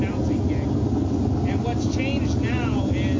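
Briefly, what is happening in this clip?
A man talking over a steady, unbroken low engine drone.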